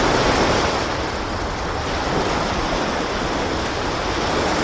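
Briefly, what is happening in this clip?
Ocean surf washing onto a beach.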